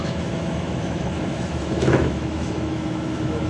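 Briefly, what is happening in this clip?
MAZ 203 city bus heard from inside the passenger cabin while under way.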